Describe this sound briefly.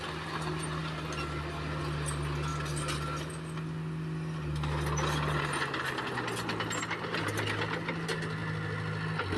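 Komatsu D20P bulldozer's diesel engine working in repeated cycles.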